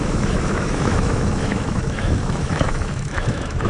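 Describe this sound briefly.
Mountain bike riding along a dirt singletrack trail: steady tyre rumble and wind buffeting the microphone, with frequent rattles and knocks over bumps.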